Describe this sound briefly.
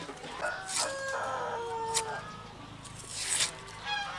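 A chicken clucking.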